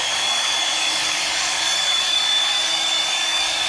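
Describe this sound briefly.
Magnetic drill (mag drill) running under load as it cuts a hole through steel, a steady high motor whine over a constant cutting noise.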